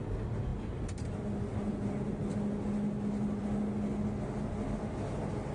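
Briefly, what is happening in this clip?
Historic tram running along its rails, heard from inside the car.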